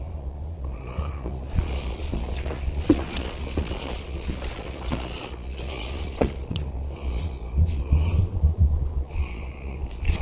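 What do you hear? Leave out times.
Wind buffeting the microphone, a low uneven rumble, with a few faint footsteps on a wooden boardwalk.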